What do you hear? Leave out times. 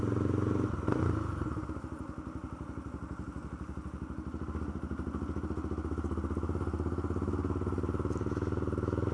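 Honda CB300's single-cylinder engine running at low road speed.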